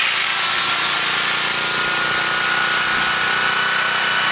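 Electric drill with a paddle mixer running steadily, stirring a bucket of red polyurethane sealer; its motor whine creeps slowly upward in pitch.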